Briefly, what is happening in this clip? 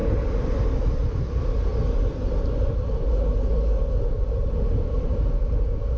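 Wind buffeting the microphone of a handlebar-mounted camera on a road bike riding in the rain, a steady low rumble.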